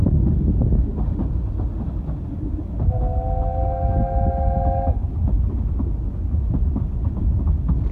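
Talyllyn Railway narrow-gauge train running along the track: a steady rumble with scattered clicks of the wheels on the rails. About two and a half seconds in, the locomotive's whistle sounds one steady blast of about two seconds, several notes at once.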